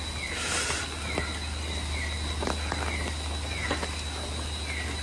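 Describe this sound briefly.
Tropical rainforest night chorus.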